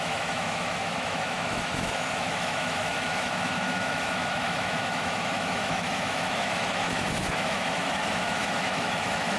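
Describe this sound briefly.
New Holland CR 8080 combine harvester running and cutting soybeans, its engine and threshing machinery a steady drone with a thin high whine, growing louder as it draws nearer.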